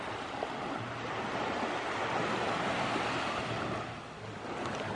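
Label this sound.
ocean waves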